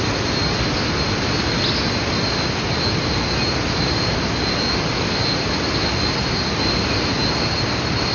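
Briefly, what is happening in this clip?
Steady outdoor rushing noise with a constant high-pitched insect drone running through it.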